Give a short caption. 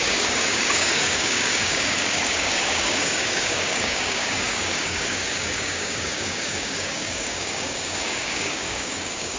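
Waterfall.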